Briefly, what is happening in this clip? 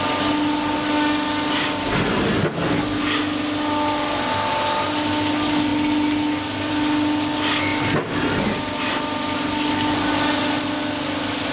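Industrial metal-cutting machine running steadily as it machines the ends of clamped deformed steel reinforcing bars under coolant spray: a constant hum with a hiss and occasional sharp clicks.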